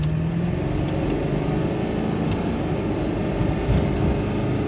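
Ford 7.3 L Power Stroke turbodiesel V8 running steadily as the truck drives, mixed with road and wind noise.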